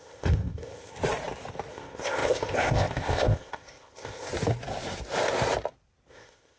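Cardboard pizza box handled and opened: a sharp click about half a second in, then scraping and rustling of cardboard, stopping suddenly about five and a half seconds in.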